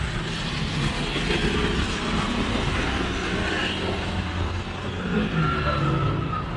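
Street traffic: motor vehicles passing on a city street, with engine and tyre noise.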